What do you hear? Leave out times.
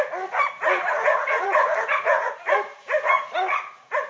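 Catahoula cow dogs barking and yipping in rapid, unbroken barks, the sound of dogs baying a bull.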